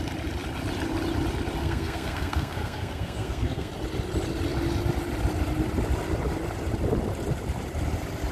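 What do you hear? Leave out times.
Road traffic running steadily.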